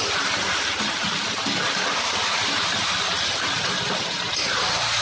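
Chicken pieces sizzling in oil and masala in an iron kadai, with a few clinks and scrapes of a metal spatula against the pan as it is stirred.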